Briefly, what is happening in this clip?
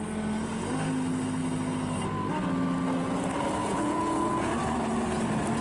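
Gehl R220 skid steer loader's diesel engine running as the machine drives and turns, its pitch stepping up and down as it is worked.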